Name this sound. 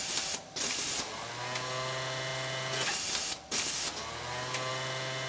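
sewing machine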